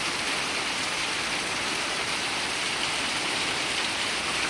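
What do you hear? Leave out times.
Pea-sized hail falling steadily on a concrete patio and lawn.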